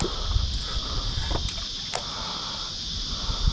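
Steady high-pitched insect chorus, with a few sharp clicks, the loudest a little over two seconds in.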